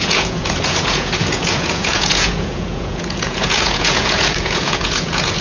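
Crisp packet crinkling as it is handled, in irregular rustles, with a short lull about three seconds in.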